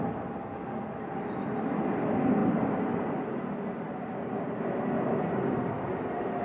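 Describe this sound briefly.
Boeing 777-200's twin turbofan engines at climb thrust just after takeoff: a steady rumble with a whining tone that slowly falls in pitch as the jet moves away.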